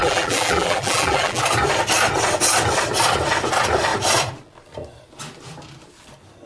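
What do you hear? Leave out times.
Hook tool cutting inside a wooden box turning on a pole lathe: rhythmic scraping, shaving strokes as the work spins under the tool.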